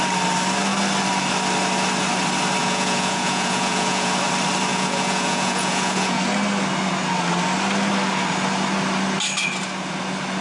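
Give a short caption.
Engine of a Rotomax XL GTCi compact drilling rig running steadily while drill pipe is pulled from the hole.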